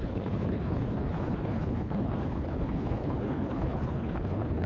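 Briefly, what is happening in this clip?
Steady wind rush on the microphone from a motorcycle cruising at highway speed, mixed with the low drone of its engine and tyres on the road.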